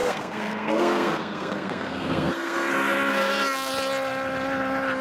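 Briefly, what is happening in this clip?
Drift cars' engines revving hard, the pitch climbing and dropping as the throttle is worked, with tyres squealing as the cars slide.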